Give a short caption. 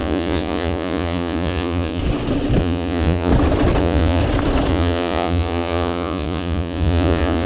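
Hardtail mountain bike being ridden.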